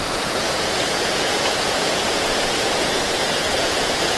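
Small stream rushing over a shallow, rippling riffle: a steady, even rush of water.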